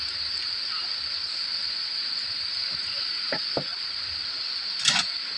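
Steady high-pitched cricket trill in the background, with a few light clicks as the wire-frame circuit and soldering iron are handled, the sharpest about four and a half seconds in.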